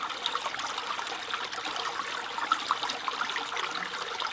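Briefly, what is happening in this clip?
Shallow brook babbling over pebbles and stones: a steady trickling and gurgling of running water.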